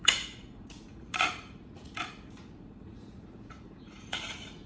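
Kitchen clatter of a cleaver, metal colander and plates being handled: four sharp clinks at uneven intervals, the first the loudest, with a few fainter ticks between.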